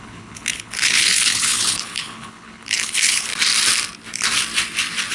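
Coarse salt poured in a stream from a paper container onto a wooden tabletop: a gritty hiss of falling grains with small ticks, in three pours, the last trailing off.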